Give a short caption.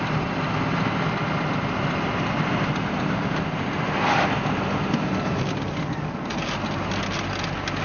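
Steady engine and road noise from inside a moving car, with oncoming vehicles whooshing past several times.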